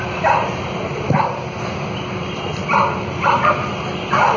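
A dog barking repeatedly: about seven short, sharp barks at irregular intervals.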